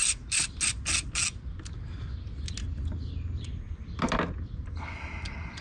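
Hand ratchet on a long extension clicking as it is turned back and forth: about six quick, evenly spaced clicks in the first second and a half, then a few faint ticks. A brief, louder pitched sound comes about four seconds in.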